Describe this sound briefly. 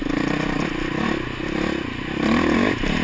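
Dirt bike engine under way on a rough trail, the throttle opening and closing so that the engine note swells and drops several times, with clatter and scraping from the bike over the ground. Heard through a helmet-mounted camera.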